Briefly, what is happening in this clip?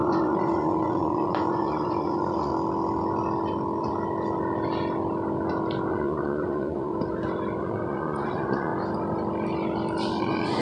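Small battery-powered aerator pump on a cooler bait livewell, running with a steady hum.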